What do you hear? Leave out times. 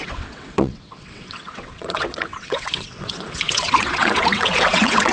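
Kayak paddle strokes.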